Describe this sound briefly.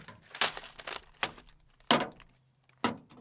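Clicks, clatter and knocks of camp cooking gear being handled on a metal truck tailgate as a small stove is screwed onto an MSR gas canister.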